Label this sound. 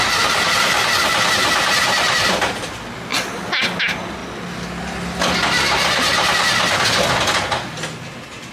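car starter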